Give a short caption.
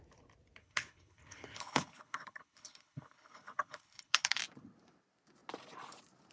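A precision screwdriver backing Torx T6 screws out of the HomePod Mini's plastic top: scattered light clicks and scratches of the bit and the handled speaker body, with a few sharper ticks as a small metal screw is set down on the table.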